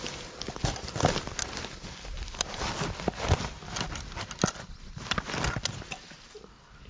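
Rummaging in a nylon backpack: fabric rustling and scraping, with a series of light knocks as a metal mess kit is pulled out. The handling dies down near the end.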